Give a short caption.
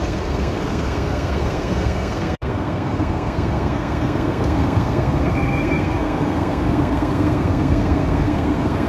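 A fire engine's diesel engine running steadily.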